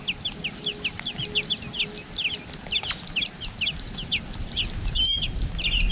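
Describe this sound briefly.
Chinese blackbird nestlings begging: a dense, continuous stream of rapid high-pitched cheeping.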